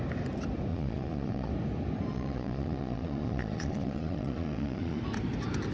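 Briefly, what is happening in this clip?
Steady rushing of a river waterfall, with a few sharp clicks from a hook knife cutting into a butternut spoon bowl.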